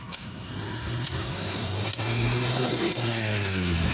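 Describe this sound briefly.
A motor vehicle passing close by.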